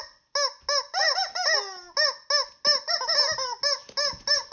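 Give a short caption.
Rubber chicken squeaks played fast and rhythmically as a tune: a steady pulse of repeated squeaks with higher squeaks moving in pitch above it.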